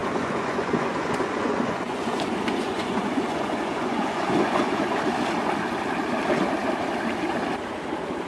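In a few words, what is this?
stream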